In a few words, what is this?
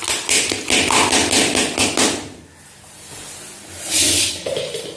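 spoon stirring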